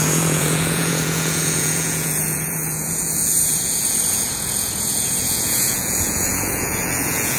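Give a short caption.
Turbine-powered radio-controlled scale helicopter flying in to land.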